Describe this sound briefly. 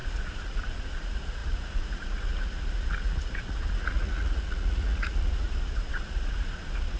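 Water lapping against a plastic kayak hull, with a steady low rumble of wind buffeting the microphone and a few small clicks and short hissing bursts.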